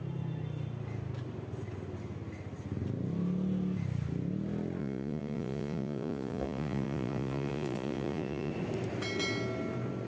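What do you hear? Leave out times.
Street traffic: motor vehicle engines passing and changing pitch as they speed up and slow down.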